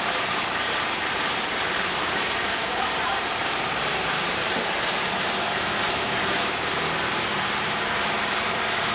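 A steady mechanical whirring noise with no breaks or distinct strokes.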